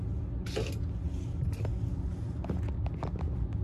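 Handling noise of a phone being repositioned and propped up against an object on a desk: a short scrape about a second in, a sharp knock shortly after, then a few light clicks, over a steady low hum.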